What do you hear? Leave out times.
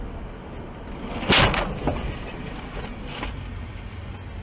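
Steady road and engine noise heard from inside a car driving at motorway speed.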